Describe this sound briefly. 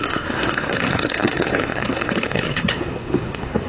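Coffee poured from a pot into a wooden kuksa cup.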